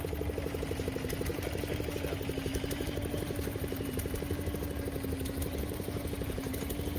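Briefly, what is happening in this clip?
Vintage stationary engines running with a rapid, even putt-putt of firing strokes.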